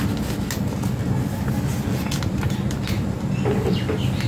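A sheet of paper being folded and creased by hand: scattered light crinkles and taps over a steady low background hum.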